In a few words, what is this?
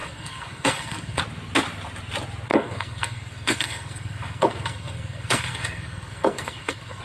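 chopping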